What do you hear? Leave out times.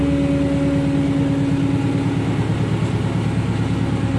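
Mobile hydra crane's diesel engine running under load while it lifts.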